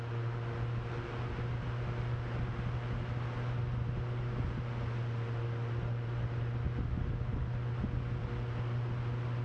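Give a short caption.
Drone propellers spinning steadily, a constant low hum with a few fainter steady tones above it, mixed with a haze of wind noise.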